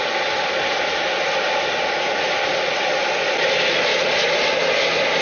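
Heavy engine running steadily: a loud, even drone that starts abruptly right at the start.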